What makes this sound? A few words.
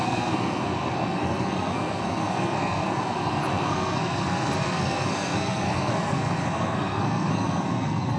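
jet engine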